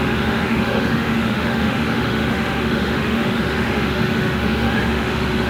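Gas-station air machine's compressor running steadily, a hum with a hiss, while the pickup's low tire is aired up. A deeper rumble grows stronger about four seconds in.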